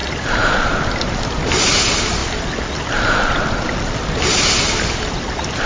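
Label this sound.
breathing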